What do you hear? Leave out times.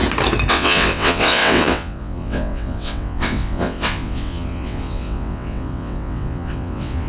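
Handling noise of small metal jewelry tools.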